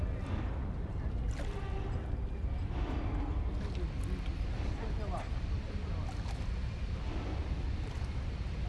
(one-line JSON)
{"title": "São Paulo, Portugal - Rio Tejo waterfront, Lisboa", "date": "2008-04-15 11:17:00", "description": "Rio Tejo waterfront, Lisboa. [I used an MD recorder with binaural microphones Soundman OKM II AVPOP A3]", "latitude": "38.71", "longitude": "-9.15", "altitude": "5", "timezone": "Europe/Lisbon"}